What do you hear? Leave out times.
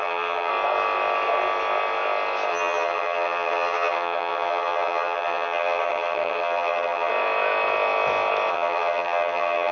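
Steady, dense chorus of calling animals, many unbroken tones held together without change, with short high chirps now and then.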